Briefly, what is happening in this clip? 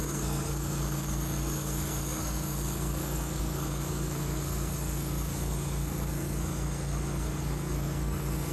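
Engine of a Wood-Mizer LT15 portable band sawmill running steadily, with an even low pulsing throughout.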